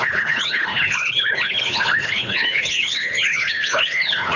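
Caged white-rumped shamas (murai batu) singing in a contest, many birds at once. The sound is a dense tangle of fast, overlapping whistles and chirps.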